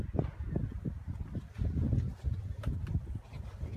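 Irregular low rumble and soft knocks from a phone's microphone being handled and carried while walking.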